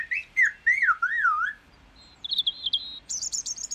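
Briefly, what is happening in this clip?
Short bursts of chirping, warbling bird-like whistles with brief pauses between them: a man imitating birdsong, trading calls with songbirds.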